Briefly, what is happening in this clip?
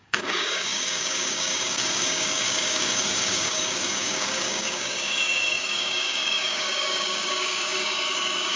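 Band saw cutting through 4 mm steel plate: the blade rasps through the metal in two long, steady runs.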